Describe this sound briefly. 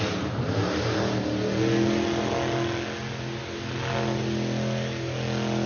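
Car engine revved high and held during a tyre-smoking burnout.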